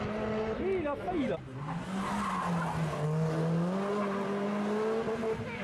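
Rally car engine running at high revs on a special stage, its pitch dipping sharply about one and a half seconds in, then climbing back and holding before falling again near the end.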